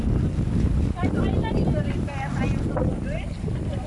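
Wind buffeting the microphone in a heavy, steady low rumble, with several people's voices calling out over it.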